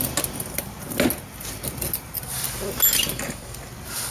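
Handling and movement noise from someone shifting on her back on a concrete floor under a car: one sharp knock about a second in, a few lighter clicks about three seconds in, and soft rustling between.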